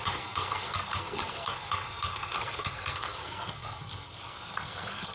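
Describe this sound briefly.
Mini makeup brush washing machine running a rinse cycle, a small motor spinning water in the tub.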